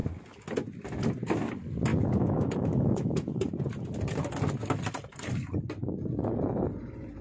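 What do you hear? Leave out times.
Rushing wind and water noise on a small boat at sea, with frequent short knocks and crackles.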